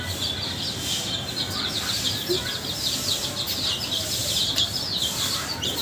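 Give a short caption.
A flock of young chicks peeping, many short high-pitched cheeps overlapping without a break.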